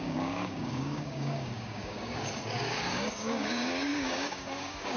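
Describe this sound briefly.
Off-road racing buggy's engine revving hard, its pitch rising and falling again and again as the throttle is worked on and off.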